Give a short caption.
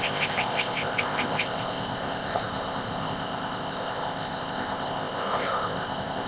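A chorus of singing insects, a high steady trill pulsing evenly.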